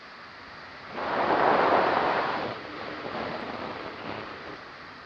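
Wind rushing over the microphone in flight, a noisy rush that swells sharply about a second in and eases off over the next couple of seconds.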